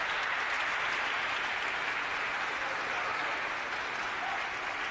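Audience applauding, a steady patter of clapping that slowly dies down.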